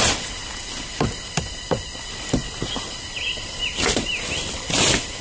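A blade chopping into a fallen branch: about seven sharp, irregular blows, the two loudest about four and five seconds in.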